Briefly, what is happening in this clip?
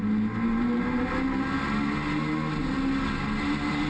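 Rally car engine driven hard on a special stage.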